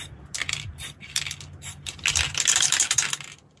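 Spray paint can and its plastic caps being handled: scattered clicks, then a dense run of sharp clicks and rattles from about two seconds in.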